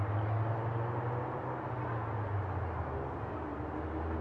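Open-air background noise with a steady low mechanical hum; no voices and no ball or glove impacts.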